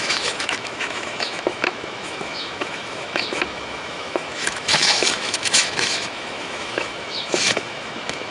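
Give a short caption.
Rustling and scattered light clicks from the handling of a Lowepro Classified 200 AW camera bag and its padded interior dividers.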